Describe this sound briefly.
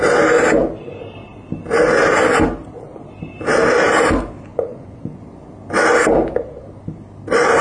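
Hand tools cutting pale wood.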